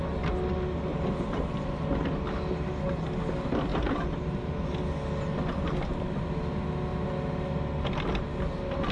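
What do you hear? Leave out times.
Compact construction machine's diesel engine running steadily at working speed, with frequent short clanks and knocks of metal over it.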